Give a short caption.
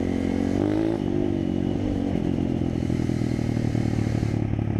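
Small dirt bike engine running under the rider, revving up and easing off again and again as it is ridden along a gravel track.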